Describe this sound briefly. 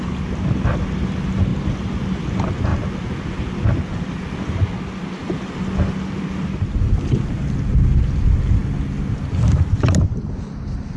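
Pedal-drive fishing kayak under way: a low rumble of water against the hull and wind on the microphone.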